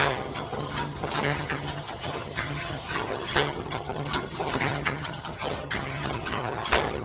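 Automatic plug insertion and crimping machine running: a steady low machine hum under frequent, irregular clacks and knocks from its pneumatic cylinders and crimping tooling. A faint high-pitched whine runs through about the first half.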